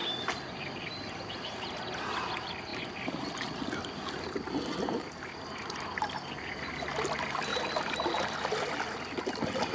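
Shallow water lapping and trickling, with small splashes and drips from hands and waders moving in the water as a large pike is released.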